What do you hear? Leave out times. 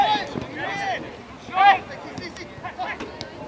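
Voices shouting across an outdoor soccer pitch during play.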